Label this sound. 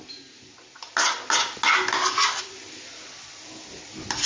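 spoon and pot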